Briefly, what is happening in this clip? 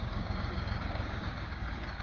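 Tractor's diesel engine running and growing steadily louder as it approaches, pulling a long train of loaded carts.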